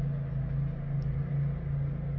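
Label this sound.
motor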